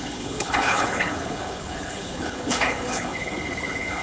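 An ab crunch machine being worked, with three short clanks about two seconds apart as it goes through its reps, over a steady rumbling background.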